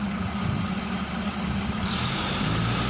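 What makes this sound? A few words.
diesel railcar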